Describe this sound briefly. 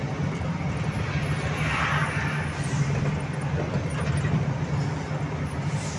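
Truck engine running steadily at cruising speed, a low drone under road and tyre noise.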